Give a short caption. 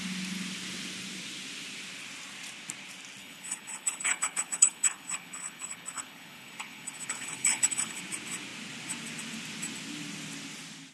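Steady outdoor background noise with a low hum.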